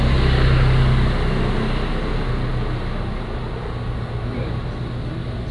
Juguang Rd., Jincheng Township - Walking in the Street
Walking in the Street, Traffic Sound